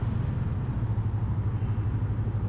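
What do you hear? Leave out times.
Yamaha R25's parallel-twin engine running at low revs in stop-and-go traffic, with about five short rises and falls in revs as the throttle is opened and closed.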